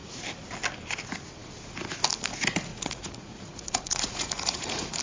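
Packaging being handled: the end flap of a cardboard box is opened and a mouse sealed in a plastic bag is pulled out, with irregular crinkling and rustling of the plastic and cardboard that grows busier about one and a half seconds in.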